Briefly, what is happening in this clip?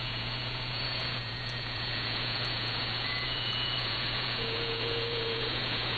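Shortwave receiver static and hiss from an RTL-SDR software-defined radio being tuned across the HF bands, with brief whistling carrier tones.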